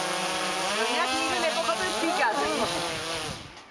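Quadcopter drone's propellers whirring close by with a hiss of prop wash. Their pitch wavers up and down as it hovers low over a raised hand and is caught, and the motors stop near the end.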